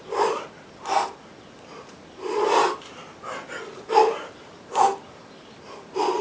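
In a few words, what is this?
breathing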